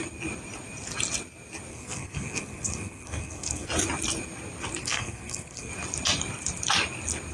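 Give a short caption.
A person slurping and chewing fried instant noodles: scattered short wet smacks and clicks of the mouth.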